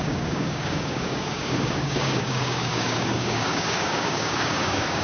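Bass boat under way: wind buffeting the microphone and water rushing past the hull, over a low engine hum.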